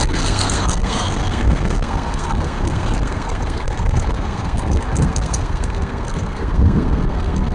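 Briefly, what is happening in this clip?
Motorcycle riding at steady road speed.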